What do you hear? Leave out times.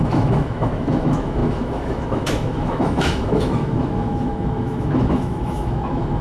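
Running sound inside a JR East 701 series electric motor car (KuMoHa 701-5009): a steady wheel-on-rail rumble with a faint steady whine and irregular sharp clicks and knocks from the track.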